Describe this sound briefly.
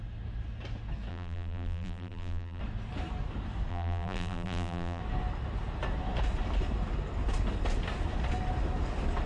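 Alishan Forest Railway narrow-gauge diesel train running, a steady low engine rumble throughout.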